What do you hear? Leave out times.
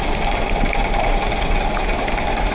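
Underwater ambience heard through a waterproof camera housing: a steady low rumble and hiss with scattered faint ticks and clicks.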